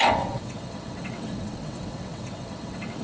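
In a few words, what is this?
metal pin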